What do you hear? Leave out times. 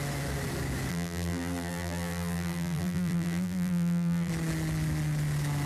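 LMP2 prototype race car's engine running at low revs while the car rolls slowly.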